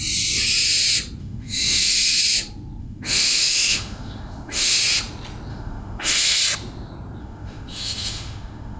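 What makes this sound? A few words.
owl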